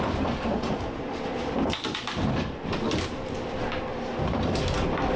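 Wooden pine frame being wrenched apart by hand: creaking and knocking of the boards, with several sharp knocks from about two seconds in.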